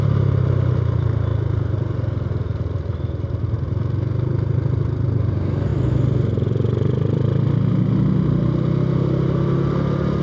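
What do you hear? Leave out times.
Honda Revo Absolute's single-cylinder four-stroke engine with an aftermarket Tsukigi exhaust, heard while riding. The engine note first falls away.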